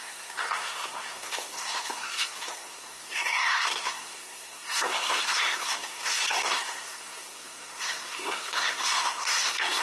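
Pages of a glossy photo book being turned by hand: paper rustling and sliding in three bursts, two of them ending in a sharp flap as the page falls over.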